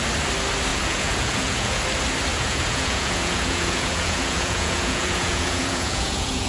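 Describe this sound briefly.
Small waterfall splashing down tiers of rock: a steady rush of water.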